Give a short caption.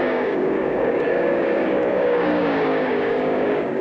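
Dirt track race car engines running hard around the oval, several at once, their pitch rising and falling as the cars accelerate and lift through the turns.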